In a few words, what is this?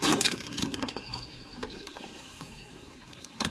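bird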